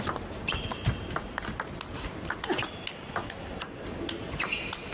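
Table tennis rally: the celluloid-type plastic ball clicks sharply off rackets and table in quick succession, several hits a second, the loudest at the serve. Short squeaks of shoes on the court floor come about half a second in and again about two and a half seconds in.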